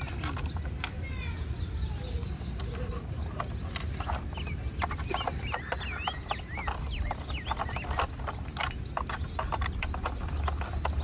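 Irregular clicks and taps of hard plastic parts as a toy tow truck is handled and assembled, with a small screwdriver turning a screw into its plastic underside.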